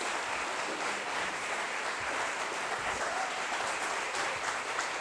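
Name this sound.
audience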